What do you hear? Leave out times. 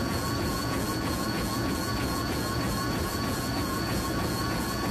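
Treadmill running at 8.5 mph under a runner.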